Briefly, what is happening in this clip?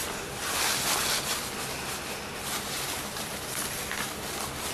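Irregular rustling and scuffling as a cat paws, grabs and tugs at a pink fabric jellyfish toy with long streamers.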